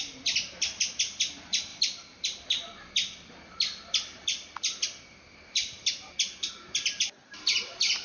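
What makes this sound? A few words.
bird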